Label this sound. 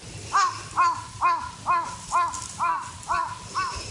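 bird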